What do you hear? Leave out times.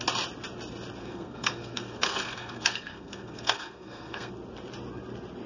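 Plastic cling wrap crinkling in irregular short bursts as hands roll sausage mixture up in it on a plastic cutting board.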